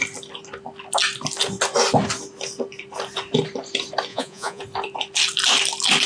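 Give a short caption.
Close-miked eating of crispy deep-fried pork mesentery (chicharon bulaklak) with rice: crunching bites and chewing.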